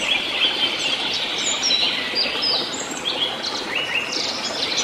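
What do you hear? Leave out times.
A dense chorus of many songbirds chirping and singing without a break, over the soft, steady rush of a waterfall.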